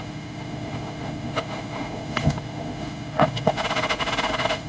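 Pencil on paper: faint scattered ticks, then a sharp tap about three and a half seconds in, the loudest sound, followed by about a second of light scratching as the pencil strokes across the sheet.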